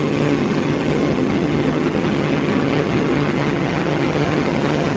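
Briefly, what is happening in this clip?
Passenger train rolling past close by, its coaches and wheels rumbling on the track.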